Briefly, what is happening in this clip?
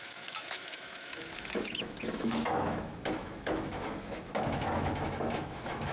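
Steel drawer of a 1980s Craftsman rolling tool chest being slid in and out on its metal drawer slides.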